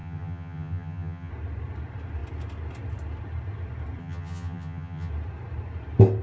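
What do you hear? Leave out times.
Water being poured off a frying pan of boiled potato cubes into a stainless steel sink, a fork holding the cubes back: faint clicks and scrapes over a steady low hum.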